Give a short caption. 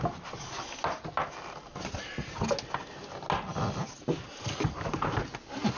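Corrugated plastic hose being handled and fitted: irregular rubbing and scraping with scattered light knocks of plastic against wood.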